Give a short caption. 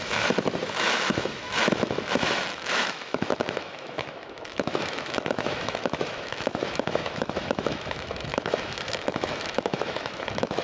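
Fireworks display.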